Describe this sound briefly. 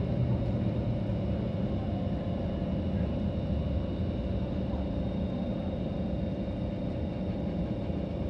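Cabin sound of a Kawasaki-built C151 metro train slowing into a station: a continuous low rumble of wheels and running gear with the steady whine of its traction motors.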